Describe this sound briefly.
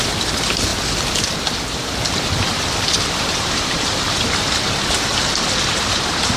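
Falling autumn leaves pattering onto the leaf-covered ground: scattered light ticks over a steady outdoor hiss.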